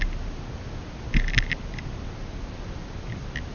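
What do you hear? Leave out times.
Sharp clicks and rattles picked up underwater by a camera on a sea-fishing rig, over a steady hiss. They come in four short clusters, two with a low knock, as the rig is jostled while fish move around the bait.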